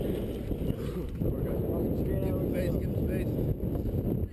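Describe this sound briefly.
Wind buffeting the microphone as a steady low rumble, with faint voices in the background.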